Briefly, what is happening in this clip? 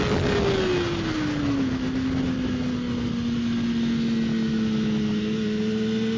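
BMW S1000RR inline-four engine heard from onboard on a race track, pulling hard with the pitch climbing.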